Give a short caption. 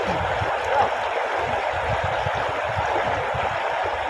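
Shallow river rushing steadily over stones.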